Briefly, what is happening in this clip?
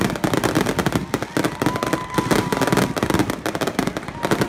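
Fireworks display in a rapid barrage: many shells bursting and crackling in quick succession, with no let-up.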